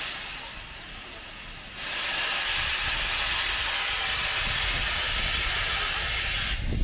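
Steam locomotive letting off steam: a brief hiss at the start, then a loud steady hiss for about five seconds that cuts off suddenly, followed by a low rumble near the end.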